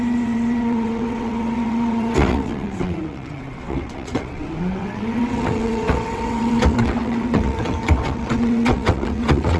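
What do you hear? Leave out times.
Rear-loader garbage truck working at its hopper.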